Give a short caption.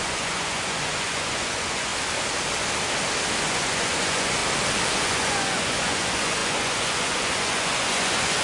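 Ocean surf breaking and washing up the beach: a steady rush of waves and foam.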